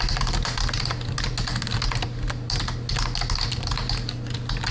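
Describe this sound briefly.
Fast typing on a backlit computer keyboard.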